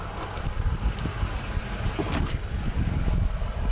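Low, steady idle of the Tundra's 5.7-litre V8, with irregular low bumps and rubbing from the camera being moved about inside the cab.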